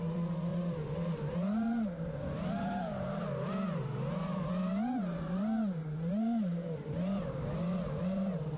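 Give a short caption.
Small FPV quadcopter's electric motors and propellers whining, the pitch rising and falling quickly and repeatedly as the throttle is worked.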